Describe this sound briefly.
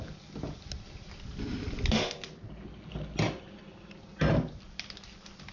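A stainless steel bowl knocked and pressed down on empanada dough in a plastic bag on a plastic cutting board.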